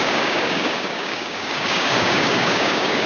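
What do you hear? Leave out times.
Small waves breaking and washing up over a rocky, sandy shore.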